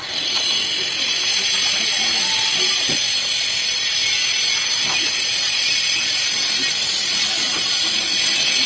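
A steady high hiss, with a few faint clicks over it.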